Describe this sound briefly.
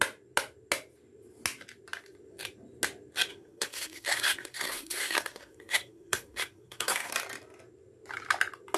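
Plastic toy fruit being handled and cut with a plastic toy knife on a plastic cutting board.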